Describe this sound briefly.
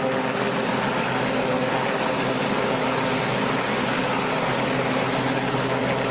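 Westland Sea King search-and-rescue helicopter flying low over open water, its rotors and turbines making a steady, continuous drone with a few constant humming tones.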